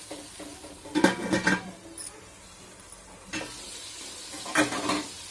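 A steel pot lid clattering against a cooking pot, with a cluster of ringing metal knocks a little over a second in and more clanks near the end as the lid comes off. Mixed vegetables sizzle softly in the pot underneath.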